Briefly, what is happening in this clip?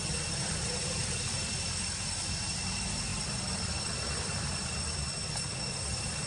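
A steady low rumble, with faint high-pitched whining tones held over it.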